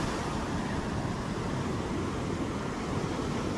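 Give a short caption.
Surf breaking and washing up a steep sand beach: a steady rush of wave noise that swells and eases slightly.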